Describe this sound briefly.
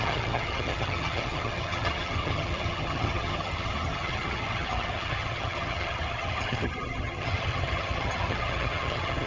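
Intercity passenger train with PT INKA coaches running away over the rails.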